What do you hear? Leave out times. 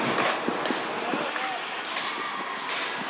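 Indistinct distant voices over a steady background hiss.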